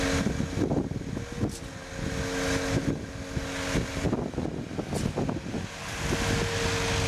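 Concrete pump running as concrete is discharged through its delivery hose onto the slab's reinforcement mesh: a steady engine hum that drops out and returns several times, with rough, irregular noise of concrete gushing out of the hose in between.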